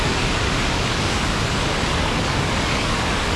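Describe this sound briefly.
Steady, loud roar of a large waterfall's falling water, a constant wash of noise with a heavy low rumble.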